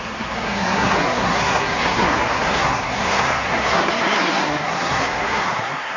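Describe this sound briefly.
ICE high-speed electric train passing at speed.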